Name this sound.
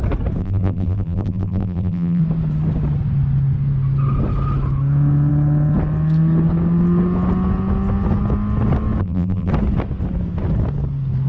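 car engine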